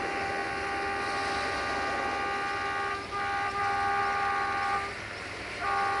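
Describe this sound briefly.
Chord horn of an Electroputere LDE2100 (class 060-DA) diesel-electric locomotive sounded again and again.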